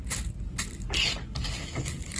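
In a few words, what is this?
hair on paper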